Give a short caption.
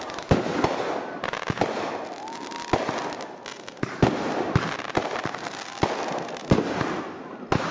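Aerial fireworks going off in quick succession: many sharp bangs of bursting shells, with crackling between them.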